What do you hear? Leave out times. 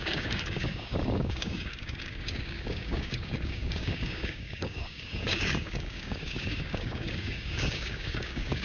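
Mountain bike riding fast down a dirt trail: wind buffeting the microphone, tyres rolling on dry ground, and the bike knocking and rattling over bumps.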